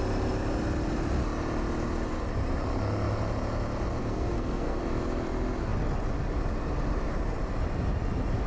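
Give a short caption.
Aprilia Tuareg 660's parallel-twin engine running under way on a gravel road, its note rising and falling a little with the throttle, over a constant rush of wind and road noise.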